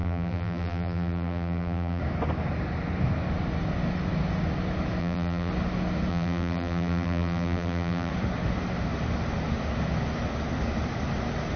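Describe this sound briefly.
Sternwheel riverboat under way: a steady low engine drone mixed with the rushing of its paddlewheel churning the water.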